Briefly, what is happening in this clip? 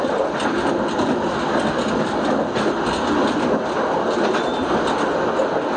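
Train running along the track: a steady rumble of wheels on rail, with scattered clicks and knocks from the running gear.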